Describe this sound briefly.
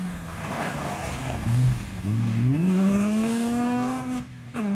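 Rally cars on a gravel stage, one after another, their engines revving hard. The pitch climbs and drops sharply over and over with gear changes and lifts for corners. The sound comes in three passes, each breaking off abruptly.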